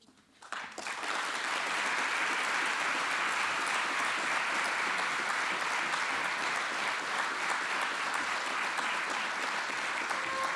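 Audience applauding. It starts about half a second in, holds steady, and begins to thin out near the end.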